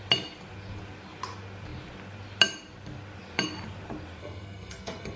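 A metal utensil clinking against a clear glass bowl as whole tomatoes are stirred and crushed in it: sharp, ringing clinks about once a second, three of them much louder than the rest.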